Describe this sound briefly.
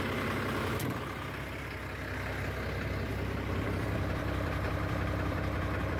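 MAN LE220C fire truck's diesel engine idling steadily.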